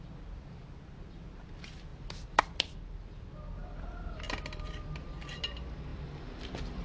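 Wooden parts being handled and set in place on a wooden workbench: two sharp clacks about two and a half seconds in, then a scatter of lighter clicks and knocks.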